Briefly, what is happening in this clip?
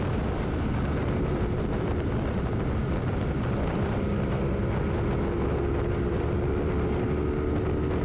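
Motorcycle engine running at road speed under heavy wind rush on the microphone, its pitch drifting up and down with throttle.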